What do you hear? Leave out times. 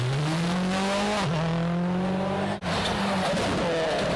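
Competition rally car engines at full throttle, one car after another: the engine pitch repeatedly climbs as each car revs out and drops at each gear change, with abrupt cuts between passes.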